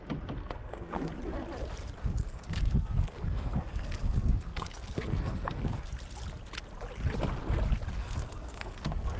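Wind buffeting the microphone in uneven low gusts, over paddle strokes and water lapping at a canoe.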